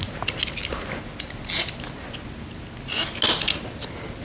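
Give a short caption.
Scissors cutting strips of duct tape: a few faint snips and rustles of handled tape.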